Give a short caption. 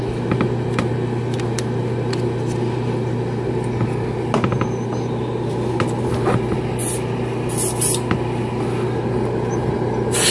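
Steady hum of an airbrush compressor.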